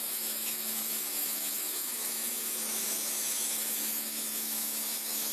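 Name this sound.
hiss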